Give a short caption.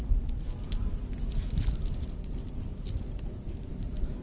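A nylon cast net with lead sinkers being handled and picked through on the ground.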